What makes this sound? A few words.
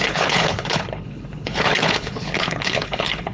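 plastic bag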